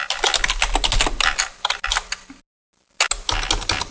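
Computer keyboard being typed on: quick runs of key clicks, broken by about half a second of silence shortly before the end.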